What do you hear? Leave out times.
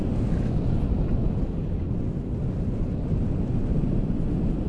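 Wind buffeting the camera's microphone during a tandem paraglider flight.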